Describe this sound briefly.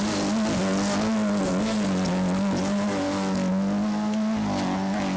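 Rally cars at full speed on loose gravel roads. The engines are held high in the revs, with a note that steps down and wavers as the drivers shift gears and lift off the throttle. Gravel is thrown up by the tyres.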